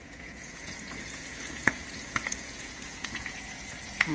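Halved Brussels sprouts sizzling in hot oil in a skillet over a high gas flame: a steady frying hiss with a few sharp pops, the loudest about two seconds in and near the end.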